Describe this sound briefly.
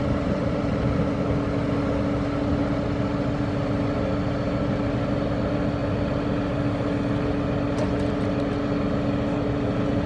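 Scania R124 truck's diesel engine running steadily, driving the hydraulics of its loader crane as the boom unfolds and extends.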